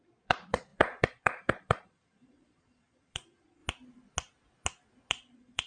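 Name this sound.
clapping and snapping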